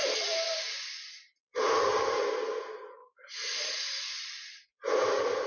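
A man taking slow, deep breaths, in through the nose and out through the mouth. There are four long, audible breaths, each lasting one to two seconds, with short pauses between them.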